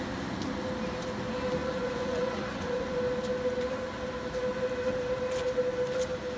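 Steady high whine that sets in at the start and holds unchanged, from a tram on the street, over a low rumble of city traffic.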